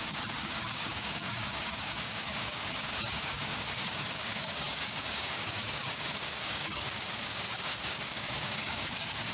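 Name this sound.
background noise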